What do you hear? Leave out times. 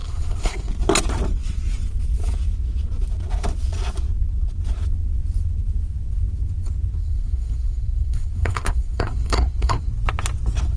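Irregular small clicks, taps and scrapes of 3D puzzle pieces being handled and fitted together, over a steady low hum.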